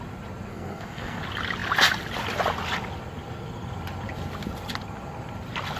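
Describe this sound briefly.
Water splashing and dripping as a wet cast net is pulled through shallow water and gathered up, in a few short bursts.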